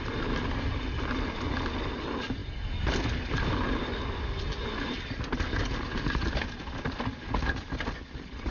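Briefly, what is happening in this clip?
Mountain bike riding down a dirt trail: a continuous rumble of knobby tyres over packed dirt, rocks and dry leaves, with the bike rattling over bumps and occasional sharp clatters.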